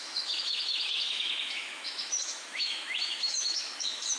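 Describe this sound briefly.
Peyaju, onion and lentil fritters, sizzling in hot oil in a frying pan: a dense, continuous crackle of small pops as the batter fries.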